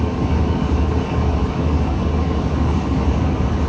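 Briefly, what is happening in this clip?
A steady low engine drone with a constant noisy rush above it, unchanging throughout.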